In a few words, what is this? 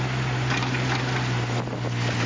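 skid steer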